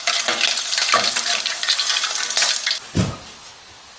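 Tempura-battered squid rings deep-frying in hot oil, a steady sizzle with dense crackling, while a mesh strainer stirs them in the pot. The frying dies away about three seconds in.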